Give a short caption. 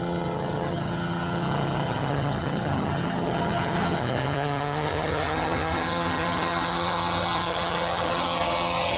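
Pickup truck engine revving hard under load as it drags a weight-transfer sled in a truck pull.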